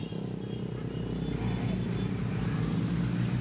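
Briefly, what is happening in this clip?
A procession of motorcycles riding past one after another, engines rising and falling as each goes by, giving way to a stream of motor scooters.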